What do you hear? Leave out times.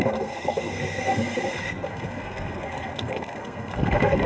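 Scuba diver breathing through a regulator underwater.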